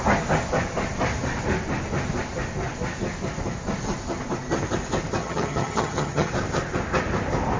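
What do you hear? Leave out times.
Ww 644, a New Zealand Ww class 4-6-4T steam tank locomotive, pulling away with a train.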